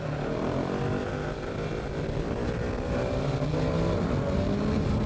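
KTM 690 SMC R single-cylinder supermoto engine running under way, its note climbing gradually as it accelerates, with a brief change in pitch about three and a half seconds in. Wind rumble on the helmet-mounted microphone runs underneath.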